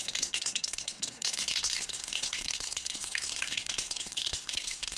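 Water from a wall tap gushing and splashing into the tiled trench of a squat toilet, flushing it.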